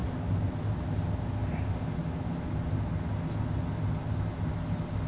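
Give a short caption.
Motorized display turntable running with a steady low hum and faint rapid ticking.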